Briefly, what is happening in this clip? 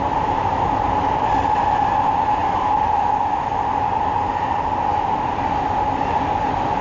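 Running noise heard inside an Osaka Metro 80 series linear-motor subway car (Hitachi IGBT-VVVF) under way: a steady rumble with a hum near 1 kHz that slowly falls in pitch.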